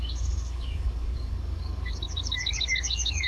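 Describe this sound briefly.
Songbirds singing and calling: many short chirps and whistled glides with quick trills, often overlapping.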